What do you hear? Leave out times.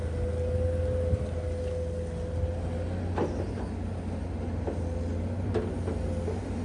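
Komatsu PC210 hydraulic excavator working: its diesel engine runs steadily under a deep hum, with a wavering whine over it, and three sharp knocks come spread through as the arm and bucket dig and dump.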